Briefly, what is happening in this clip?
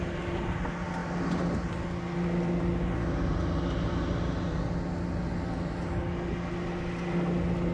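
Fishing boat's engine running with a steady low hum, under wind buffeting the camera microphone, with a few faint clicks.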